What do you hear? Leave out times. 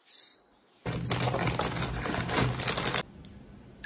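Close-up kitchen handling sounds: a metal tea tin and its lid picked up and handled, with rustling and light knocks.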